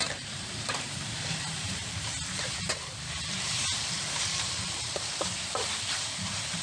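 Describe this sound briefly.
Chopped pork and oyster sauce sizzling in a steel wok while a metal spatula stirs them, scraping and clinking against the wok.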